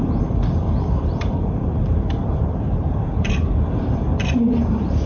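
Steady low background noise of visitors around the enclosure, with a few faint, soft clicks and a brief distant voice about four and a half seconds in.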